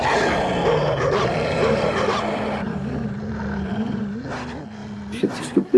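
A wolf growling: one long rough growl that starts suddenly and fades away over about five seconds.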